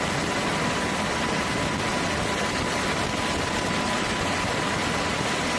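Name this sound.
aircraft engine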